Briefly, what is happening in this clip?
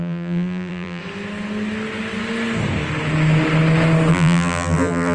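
2017 Volkswagen Jetta 1.8 TSI with its muffler deleted, accelerating hard toward and past.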